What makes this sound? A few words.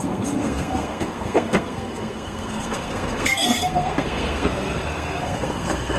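tram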